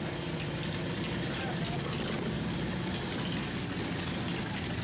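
Vintage motorcycle engines idling steadily, with voices in the background.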